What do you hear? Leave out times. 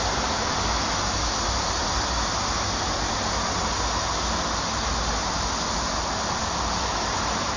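Steady traffic noise from a busy multi-lane expressway: a continuous wash of car tyres and engines.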